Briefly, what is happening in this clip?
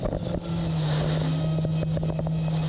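Onboard sound of a turbine-powered unlimited hydroplane's Lycoming T55 running hard: a high turbine whine and low drone over a dense rush of wind and water.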